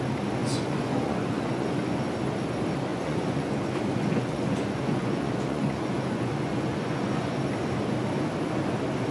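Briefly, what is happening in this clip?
Steady room tone: an even rushing hiss in a meeting room.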